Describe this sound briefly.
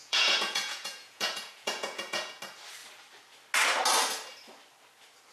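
Spatula scraping and knocking against stainless-steel mixing bowls as a thick batter is scraped out of one bowl into another, with several loud clanks of metal on metal and softer scrapes between.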